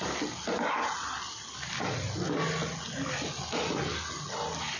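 Steel spoon stirring chicken pieces through a wet spice and onion-tomato mix in a nonstick pan on the heat, scraping and clinking against the pan, with a light sizzle underneath. A few sharp clinks stand out, the loudest about three and a half seconds in.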